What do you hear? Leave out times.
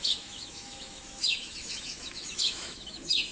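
Chicks peeping over and over in short, high, thin notes, with a hen clucking among them.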